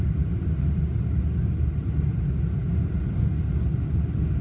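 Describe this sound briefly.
Steady low rumble of a Boeing 747-400's four turbofan engines and the rushing air, heard inside the passenger cabin during the climb after take-off.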